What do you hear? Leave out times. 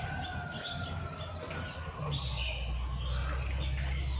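Outdoor wildlife ambience: a steady high insect drone with a few faint bird chirps.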